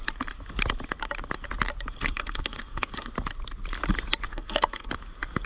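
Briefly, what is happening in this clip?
Raindrops striking the camera housing and paddleboard in dense, irregular clicks, over water sloshing from paddle strokes on the sea.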